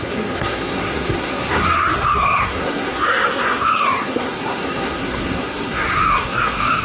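Steady rush of river water, with distant high voices calling out in three bursts, about one, three and six seconds in.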